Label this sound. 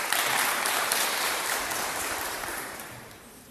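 applause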